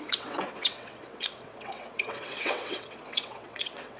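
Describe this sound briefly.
A person chewing beef intestine hot pot, with wet mouth smacks and many short, sharp clicks.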